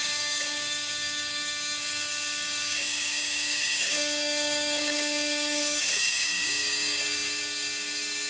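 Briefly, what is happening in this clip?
Small CNC milling machine running as a chamfer end mill cuts V-grooves in a metal block.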